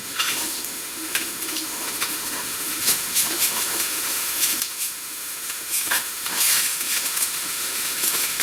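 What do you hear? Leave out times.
Scattered clinks, taps and gritty rustling from handling washed rice, a wire-mesh strainer and an aluminium mess tin during cooking prep.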